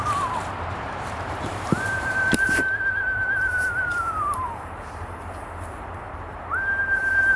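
Person whistling an owl call: a long high note held with a slight waver, then sliding down at the end. One call fades out about half a second in, a second follows about one and a half seconds in, and a third begins near the end.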